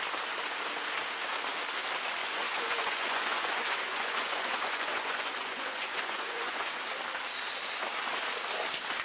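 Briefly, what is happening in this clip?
Handheld corded power tool running steadily on a planked wooden rudder blank: a continuous hiss with no clear pitch.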